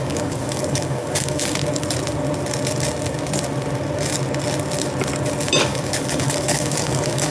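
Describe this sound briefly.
Wagyu beef sizzling on the wire mesh of a tabletop yakiniku gas grill, crackling and popping as its fat drips onto the burner and flares up, over a steady low hum.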